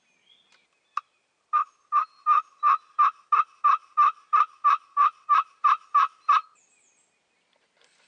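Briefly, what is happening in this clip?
Turkey yelps.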